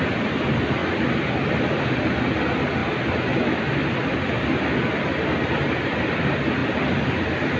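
Steady factory background noise: an even rumble and hiss with a faint low hum, unchanging throughout and with no distinct knocks or clicks.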